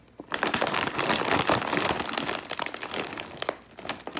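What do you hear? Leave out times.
Crinkling of a plastic snack bag of potato fries as it is handled and turned over, in bursts with short quiet pauses between.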